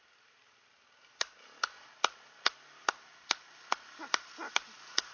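Sharp clicks start about a second in and repeat evenly, a little over twice a second. Under them, a dirt bike's engine is heard faintly, growing slowly louder as the bike climbs the muddy track toward the camera.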